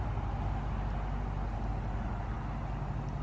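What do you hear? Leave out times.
A steady low motor drone with a fast, even flutter.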